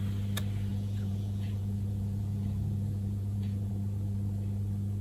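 Steady low hum, one deep unchanging tone with a fainter tone an octave above, with a faint click about half a second in.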